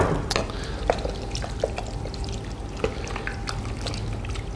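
Wooden spoon stirring diced potatoes and leeks in vegetable stock in a stainless steel pot: liquid sloshing with scattered light taps, after a louder knock at the start.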